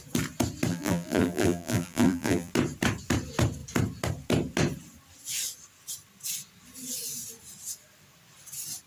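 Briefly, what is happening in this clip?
Hands crumbling and rubbing damp sand-and-cement mix in a plastic tub.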